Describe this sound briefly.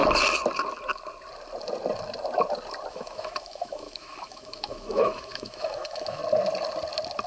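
Underwater sound in shallow sea: muffled water movement and bubbling, with several sharp clacks.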